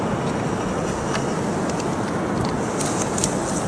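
Steady outdoor background hiss with a few faint clicks.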